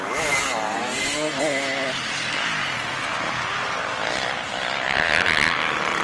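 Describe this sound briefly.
Several enduro motorcycles revving hard as they climb a winding dirt hill, their engine notes rising and falling over and over.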